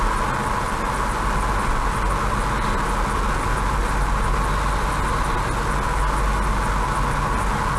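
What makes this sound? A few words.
car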